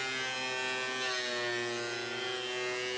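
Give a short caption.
DeWalt benchtop thickness planer running steadily with a high motor whine.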